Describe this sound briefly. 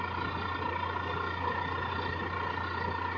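Truck-mounted borewell drilling rig running steadily: a constant low engine drone with steady high tones from the air compressor and drilling gear over a rushing noise.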